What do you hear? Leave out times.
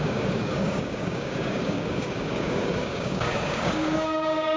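A train running on the track, its wheels rumbling and clattering over the rails.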